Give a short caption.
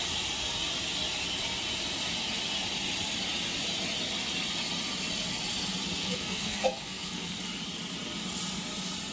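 BR Standard Class 4 4-6-0 steam locomotive standing with steam hissing steadily from around its cylinders, with no exhaust beat. A few short sharp knocks.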